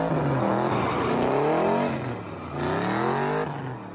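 Car engine revving hard, its pitch rising and falling several times, with tires squealing as the sedan spins donuts on the parking-lot asphalt.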